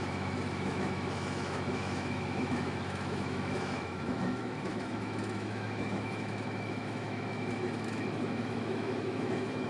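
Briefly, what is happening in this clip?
Diesel railcar running along the line, heard from on board: a steady engine drone with wheel and rail noise.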